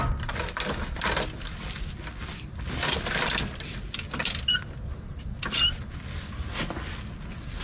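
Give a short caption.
Floor jack being dragged into place under a car's cross member and its handle pumped to lift the front end.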